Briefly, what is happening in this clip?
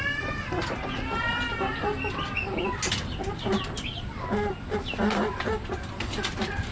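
Chickens clucking and small birds chirping in a continual busy chatter, with scattered sharp clicks and knocks.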